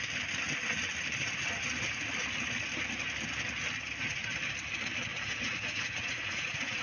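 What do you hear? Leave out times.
John Deere 5210 tractor's diesel engine running under load while its rotavator churns dry soil, a steady dense noise that fades slowly as the tractor pulls away.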